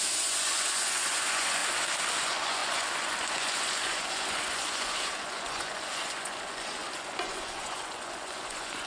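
Beef stock sizzling in a hot cast-iron skillet of shallots, garlic and capers as the pan is deglazed and stirred with tongs. The sizzle is loudest at the start and dies down steadily, with a single light click near the end.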